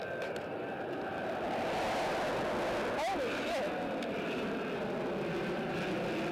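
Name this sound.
engine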